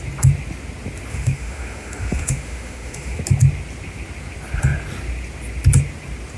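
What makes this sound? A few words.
computer keyboard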